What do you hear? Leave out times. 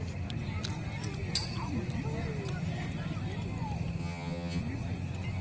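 Indistinct chatter of players and spectators at a baseball field over a steady low hum, broken by a few sharp clicks.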